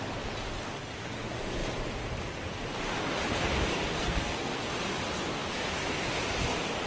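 Steady seafront wind and sea surf, with wind gusting on the microphone as low rumbles.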